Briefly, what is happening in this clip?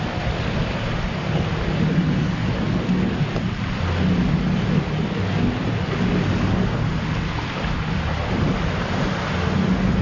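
Wind buffeting the microphone, steady and loud, over waves lapping against the lakeshore.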